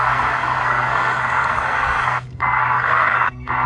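1:16 RC model crawler dozer's electric drive motors and gearbox whirring steadily as it pushes the boat trailer, cutting out briefly twice, about two and a half and three and a half seconds in.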